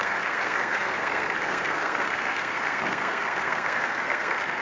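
Audience applauding: dense, steady clapping from a large group.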